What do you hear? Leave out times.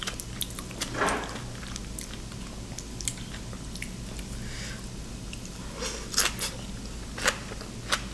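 Close-up chewing of a mouthful of fresh lettuce and papaya salad: crisp crunching with many short mouth clicks. A steady low hum runs underneath.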